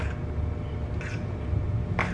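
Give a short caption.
Metal utensil stirring cooked rice in a glass bowl.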